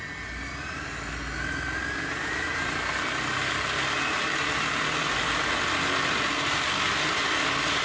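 Kyosho Mini-Z RC car's electric motor and drivetrain spinning its wheels on 3D-printed plastic dyno rollers: a whine that rises in pitch over the first few seconds and grows louder as the throttle is opened to almost full, then holds steady.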